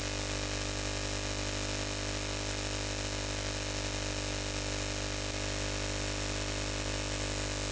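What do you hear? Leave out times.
Steady electrical hum and buzz under a constant hiss, unchanging throughout, with no keystrokes or other events heard.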